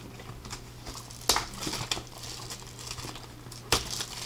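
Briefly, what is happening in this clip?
Crinkling plastic shrink wrap and rustling cardboard as a sealed 2018 Bowman Chrome hobby box of trading cards is unwrapped and handled, with scattered light knocks of card boxes on the table. A steady low hum runs underneath.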